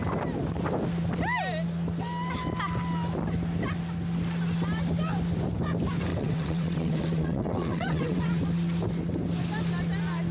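Outboard motor running at a steady speed, a low drone, as a small fibreglass boat moves across the lake, with water rushing along the hull and wind on the microphone.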